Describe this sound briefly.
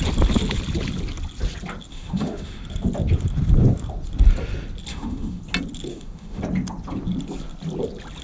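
Water splashing and sloshing as a blue catfish is netted beside an aluminium jon boat and lifted aboard, with scattered knocks against the hull and wind on the microphone.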